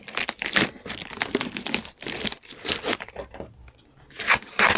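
Plastic wrapping being torn off a cardboard box and crumpled: irregular crinkling and rustling, with a brief pause near the end and then two louder crackles.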